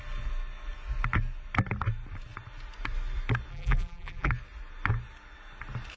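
Wind and handling rumble on a body-worn camera's microphone, with irregular sharp knocks and clatter from the wearer's movement and gear. It cuts off suddenly about five and a half seconds in.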